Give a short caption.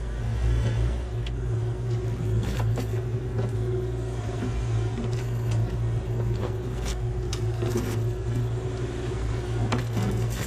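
Kubota KX040-4 mini excavator's diesel engine running steadily under load, powering a hydraulic forestry mulcher head that shreds briars and brush. Over the steady hum come constant sharp ticks and cracks of wood debris hitting the head.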